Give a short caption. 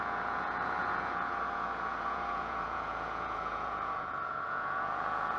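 Paramotor engine and propeller running steadily in flight, a constant pitched drone.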